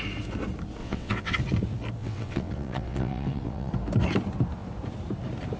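Plastic clips and trim of a 2008 Honda Civic's master power-window switch panel clicking and rattling as it is pried up out of the door armrest, with one sharp click about four seconds in.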